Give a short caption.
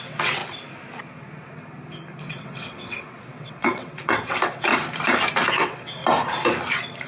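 A metal spoon scrapes and clinks against a stainless steel bowl while stirring thick flour-and-spice batter.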